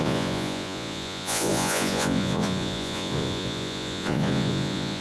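Metal stamping press closing a frying-pot deep-drawing die. The ram comes down with a rising rush, then several clanks and knocks come about one and a half seconds in and one sharp heavy clank comes near the end, over a steady high machine whine.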